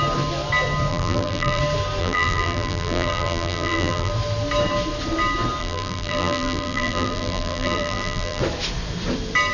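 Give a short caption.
A train pulling out slowly, a bell ringing in a steady regular rhythm over the low rumble and clanks of the wheels on the track.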